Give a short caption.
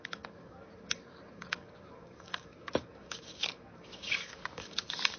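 Paper-craft pieces handled on a paper-covered tabletop: a scatter of small clicks and taps as card, tape tabs and a plastic glue bottle are picked up and set down.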